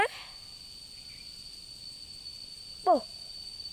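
A voice calls out briefly at the start and again a little after three seconds in. Between the calls there is a steady high-pitched insect drone over outdoor background noise.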